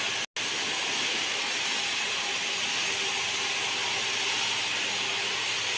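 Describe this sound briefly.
Steady loud din of sawmill machinery: large band saw headrigs and log-carriage roller conveyors running.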